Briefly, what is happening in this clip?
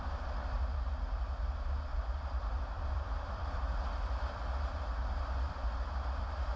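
Car driving at road speed, heard from inside the cabin: steady tyre and road noise over a low, even rumble.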